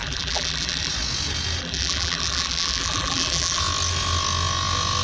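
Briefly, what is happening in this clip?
Electric bench grinder running with a sanding wheel, the edge of a rubber flip-flop sole pressed against it and sanded: a steady motor hum under a hiss of abrasion.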